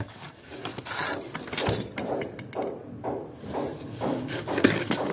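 Cardboard boxes and flaps being handled and rustled, with irregular knocks and clicks as packed dinnerware and steel spoons are moved about; the sharpest clinks come about four and a half seconds in.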